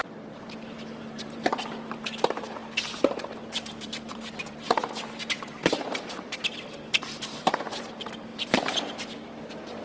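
Tennis rally: a ball struck back and forth by rackets, sharp pocks roughly once a second over a quiet crowd and a faint steady hum. Applause rises near the end as the point finishes.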